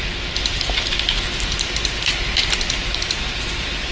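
Computer keyboard typing: an irregular run of light key clicks that stops shortly before the end.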